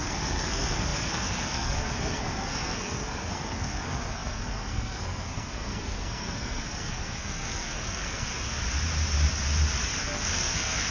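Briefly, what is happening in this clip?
Steady city street ambience, a wash of traffic noise.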